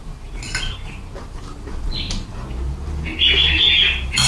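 Noodles being slurped, with a long, loud, high-pitched slurp starting about three seconds in. Before it come a few short clinks and scrapes of forks on plates.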